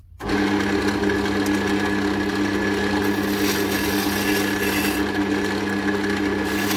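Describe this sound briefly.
A few light knocks.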